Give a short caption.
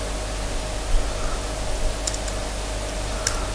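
A few sharp clicks of computer keys and mouse buttons.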